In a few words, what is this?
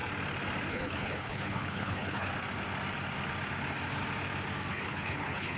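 tractor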